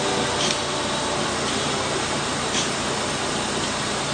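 Steady rushing hiss of air from airbrushing equipment, with two faint short ticks about two seconds apart.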